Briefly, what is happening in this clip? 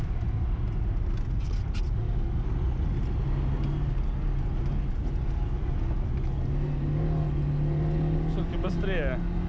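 Classic Lada Zhiguli engine and road noise heard from inside the cabin, driven hard on a rough, potholed snow track.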